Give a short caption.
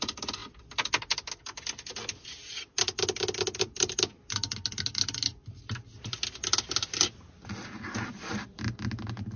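Rapid fingernail tapping on a car's interior surfaces, clicking like typing with a few short pauses: the plastic overhead console, a plastic drink cup in the cupholder, and the leather centre armrest.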